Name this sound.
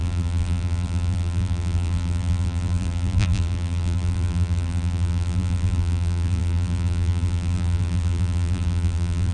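aircraft cabin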